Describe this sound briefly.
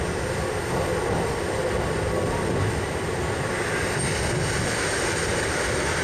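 Kotoden Nagao Line electric train rolling slowly into the station, heard from the front cab.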